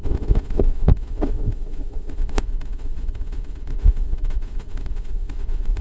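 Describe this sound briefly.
Loud, muffled low rumble of water moving around an underwater action camera.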